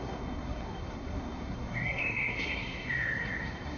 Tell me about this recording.
Chapter XI of Ascolto il tuo cuore, città. I listen to your heart, city, Tuesday, March 17th 2020. Fixed position on an internal terrace at San Salvario district Turin, one week after emergency disposition due to the epidemic of COVID19. Start at 6:17 a.m. end at 7:17 a.m. duration of recording 60'00''. Sunset was at 6:39 a.m.